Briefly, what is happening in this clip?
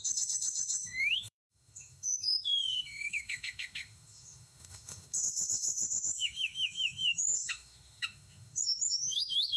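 Male hill blue flycatcher singing in full voice: quick, varied high whistled phrases with sliding notes and fast trills, broken by short pauses.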